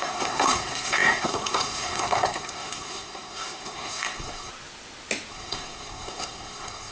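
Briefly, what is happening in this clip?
Hands handling an oil filter's packaging and a plastic oil bottle.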